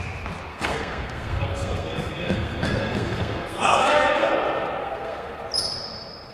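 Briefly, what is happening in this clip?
Indoor futsal play in a large sports hall: a ball being kicked and bouncing on the hard court in repeated sharp knocks, with players calling out to each other.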